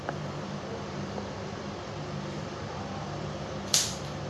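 Steady low hum and hiss of room noise, with a faint tick just under half a second in and one short scrape about four seconds in as a pry tool works at the edge of a glued-in smartphone battery.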